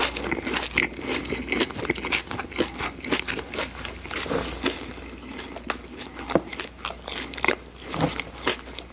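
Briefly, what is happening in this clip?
Close-miked wet chewing and lip-smacking of a mouthful of French fries, with many small clicks.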